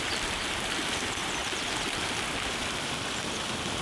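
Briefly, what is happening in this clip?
Beef rendang simmering in its coconut sauce in a pan over an open fire.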